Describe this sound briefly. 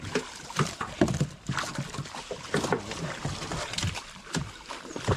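Water splashing and sloshing around a small fishing boat, with irregular knocks and thumps from gear being handled.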